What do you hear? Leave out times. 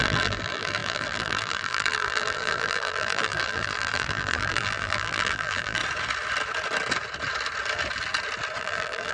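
Hoverboard with a go-kart attachment being ridden: its electric hub motors whine steadily over the noise of the small wheels rolling on asphalt.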